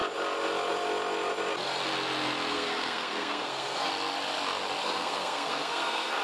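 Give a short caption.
Corded electric jigsaw running continuously as it cuts through a board, its motor note shifting in pitch a few times as the blade works through the cut.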